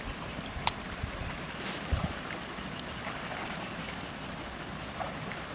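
Wind rumbling on the microphone over a low outdoor hiss, with faint water sloshes and splashes from a man wading into a shallow muddy pond, and a couple of light knocks in the first two seconds.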